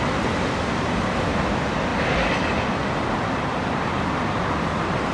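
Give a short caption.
Steady rolling rumble of a train running past on the rails.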